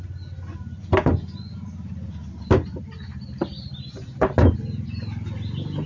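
Wooden knocks and clacks as the hinged panels of a small folding teak table are swung open and shut and set down on a bench: a double knock about a second in, a sharp one near three seconds, and two loud ones in quick succession around four and a half seconds, the last the loudest. A steady low hum runs underneath, with faint bird chirps.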